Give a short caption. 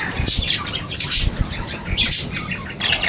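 Caged birds chirping.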